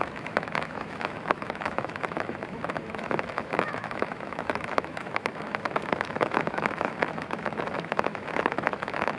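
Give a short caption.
Steady rain falling, a dense, unbroken stream of individual drop hits.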